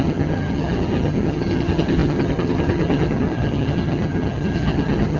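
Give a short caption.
GO Transit bilevel commuter train passing through a level crossing.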